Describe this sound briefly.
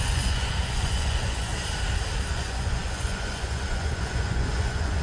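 BAe 146-200's four Lycoming ALF 502 turbofans running at taxi power as the airliner taxis and turns: a steady high whine over a deep rumble.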